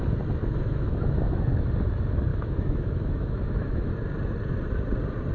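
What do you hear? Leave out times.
A Bajaj Pulsar 220F's single-cylinder engine running steadily at low road speed, with wind and tyre noise from riding over a broken road.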